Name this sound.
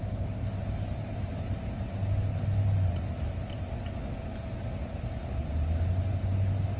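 background rumble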